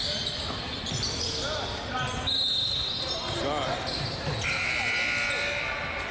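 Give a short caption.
Basketball game in a large gym: a basketball bouncing on the court, with indistinct voices echoing around the hall.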